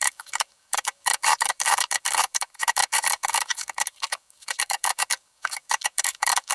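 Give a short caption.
1928 Olivetti M20 typewriter typing.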